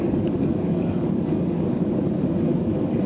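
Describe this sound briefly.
Steady jet engine and airflow noise of a Boeing 737 heard inside the passenger cabin while climbing after takeoff, a deep, even rumble with no change in level.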